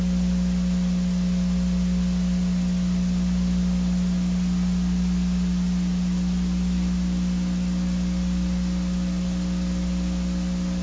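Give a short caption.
Loud, steady electrical hum: a constant low-pitched drone that does not change.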